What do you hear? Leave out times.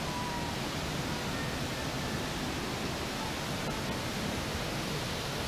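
Waterfall pouring close by into its plunge pool in a rock gorge: a loud, steady rush of falling water.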